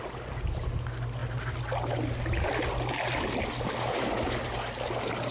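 Shallow creek water trickling and running over a riffle, with scattered small clicks and rustling.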